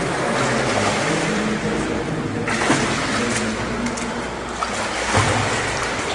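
Water splashing from a swimmer's backstroke flutter kicks and arm strokes, over a steady wash of pool noise.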